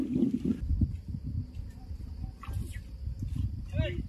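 Outdoor wind rumbling low on the microphone, with a few faint, brief distant calls above it.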